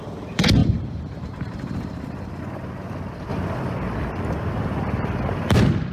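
Two loud booms about five seconds apart from a homemade aerial firework shell: the thump of it launching from its mortar, then the bang of the shell bursting, each trailing off in a short echo.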